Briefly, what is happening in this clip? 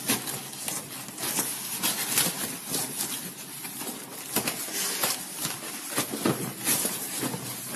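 Cardboard rustling and scraping as a printed cardboard product box is slid and worked out of a brown cardboard shipping carton: an irregular, continuous run of crackles, scrapes and light knocks.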